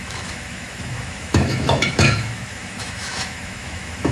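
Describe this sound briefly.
Eggs being set one by one into a large glass jar.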